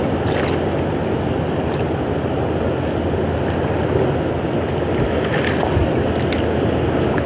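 Steady wind and sea-water wash around a small outrigger fishing boat, with a few faint clicks.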